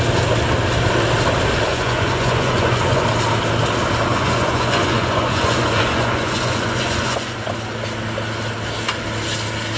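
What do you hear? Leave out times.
A steam train, a Württemberg T3 tank locomotive with wooden-bodied coaches, running past on the track.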